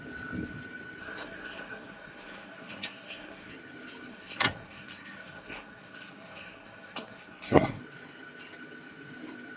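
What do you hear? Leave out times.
Elevated amusement-park ride train running along its track, heard from on board: a steady rumble with a constant high whine.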